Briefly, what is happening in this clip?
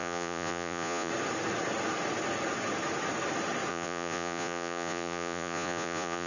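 Metal lathe running at a steady speed, its chuck spinning: an even mechanical hum and hiss that holds without change.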